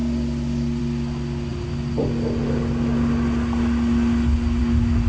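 Dark ambient industrial soundtrack: a steady, machine-like low droning hum over a deep rumble. A rough, noisy swell comes in about two seconds in, and the rumble grows uneven and pulsing near the end.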